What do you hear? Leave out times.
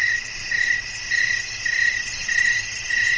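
Night ambience of crickets chirping.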